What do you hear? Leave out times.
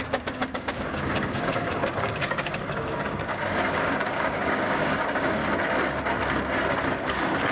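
Steam traction engines running as they drive past.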